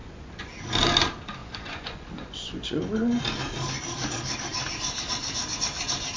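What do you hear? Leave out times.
Sharpening stones scraping along the edge of a Gerber multi-tool's knife blade held in a sharpening jig.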